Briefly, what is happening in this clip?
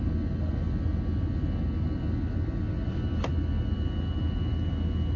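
Airbus A320 jet engines and airflow heard from inside the passenger cabin while climbing.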